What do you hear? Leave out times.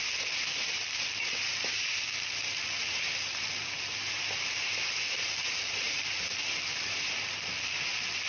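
Thinly sliced onions and whole spices sizzling steadily in hot oil in a wok while a spatula stirs them, knocking against the pan a few times.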